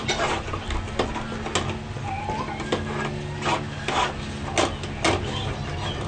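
Wooden spoon stirring and scraping thick, cooking flour dough in an aluminium pot, with irregular knocks of the spoon against the pot.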